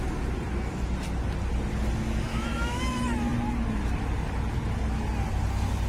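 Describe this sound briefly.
Road traffic passing on a city street with a steady low rumble of wind buffeting the microphone.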